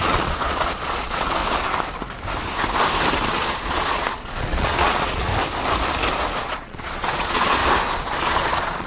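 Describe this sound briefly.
Skis swishing and scraping across packed snow through a run of turns.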